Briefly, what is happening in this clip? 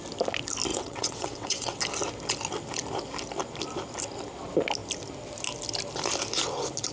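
Close-miked chewing and biting of gelatinous beef foot tendon and fat in spicy curry, eaten by hand: a steady run of wet mouth clicks with a few louder crunchy bites.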